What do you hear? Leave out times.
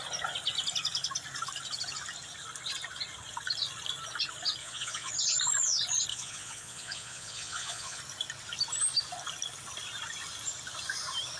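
Small birds chirping in quick, high-pitched twittering phrases, with a few short rising whistled notes lower down.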